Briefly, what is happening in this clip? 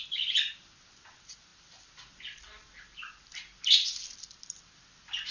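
Crumbly butter cookies being broken apart and crumbled between the fingers: irregular soft, dry crackles and crumbling rustles.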